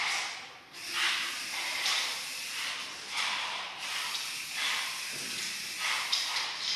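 Aerosol spray-paint can hissing in a series of short bursts, roughly one a second.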